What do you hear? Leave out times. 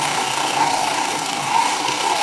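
Large upright game-show prize wheel spinning fast, its rim clattering past the pointer in a rapid, steady rattle.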